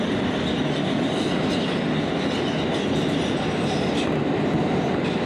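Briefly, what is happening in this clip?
New York City Subway G train heard from inside the car as it pulls out of a station and runs into the tunnel: a steady rumble and rattle of the wheels on the track.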